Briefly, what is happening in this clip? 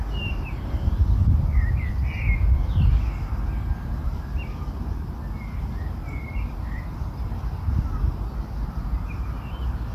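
A flock of birds calling outdoors.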